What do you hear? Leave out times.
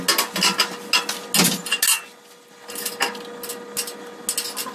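Small metal clinks and clicks of nuts, washers and the steel dethatcher extension being handled and fitted.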